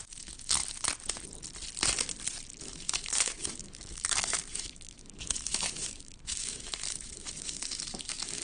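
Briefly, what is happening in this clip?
Bubble wrap crinkling and crackling as a layer of dried paint is peeled off it, close to the microphone: a dense, unbroken run of small crackles.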